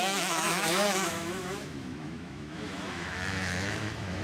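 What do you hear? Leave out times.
Motocross bikes racing on a dirt track, their engines revving up and down as they shift and pass one after another. The sound swells and fades with each pass.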